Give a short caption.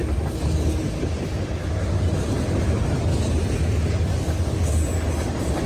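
Freight cars of a passing mixed manifest train rolling by at close range.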